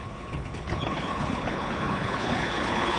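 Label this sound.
bus engine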